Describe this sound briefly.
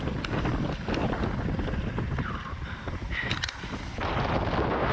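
Wind buffeting the camera microphone, mixed with mountain bike tyres rolling fast over a dirt trail and scattered small clicks and knocks from the bike.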